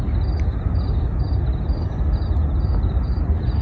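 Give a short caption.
Steady low outdoor rumble.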